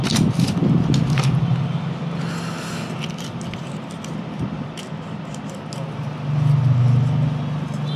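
A low steady motor hum that swells again near the end, with scattered light clicks and crackles as a knife cuts through crisp roast duck skin and meat.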